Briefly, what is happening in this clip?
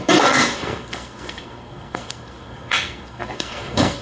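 Packaging being handled and opened on a wooden tabletop: short rustles and tearing of paper and plastic with sharp clicks and knocks.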